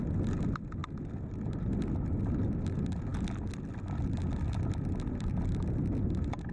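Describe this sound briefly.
Mountain bike riding fast over a dirt singletrack, heard from a camera mounted on the bike: heavy wind buffeting on the microphone and tyre rumble, with frequent small rattles and knocks as the bike hits bumps.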